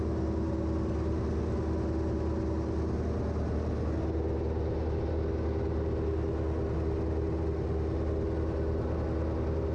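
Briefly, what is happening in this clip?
An Ursus tractor's diesel engine running steadily as the tractor drives, heard from inside the cab.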